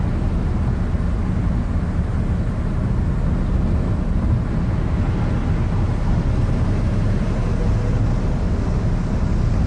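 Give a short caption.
Car driving through city streets, heard from a camera mounted on its roof: a steady low rumble of road noise and wind.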